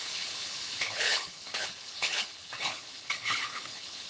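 Ground spice paste sizzling in hot oil in an aluminium wok, with a metal spatula scraping and stirring it in about five quick strokes between one and four seconds in.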